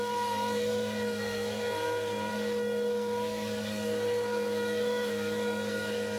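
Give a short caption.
Zero-turn riding mower running steadily with its blades engaged, mulching leaves into the lawn; its hiss swells and fades as it moves nearer and farther, over a steady hum.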